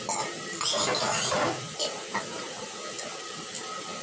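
Mouth sounds from eating: a few sharp smacks and clicks and a second or so of noisy breathing near the start, over a steady background hiss.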